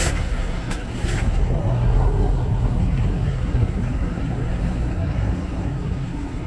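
A passing motor vehicle's engine, a low steady hum that comes in about half a second in, rises slightly in pitch and fades out near the end. There is a brief scuff at the very start.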